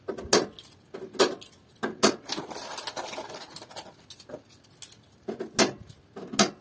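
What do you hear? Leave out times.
Plastic DIN-rail terminal blocks being snapped onto a metal rail and pushed together.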